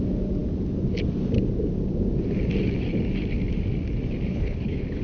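A spinning reel being cranked on an ultralight rod, a steady fluttering whir that starts about two and a half seconds in, over a low steady rumble. Two short clicks come about half a second in.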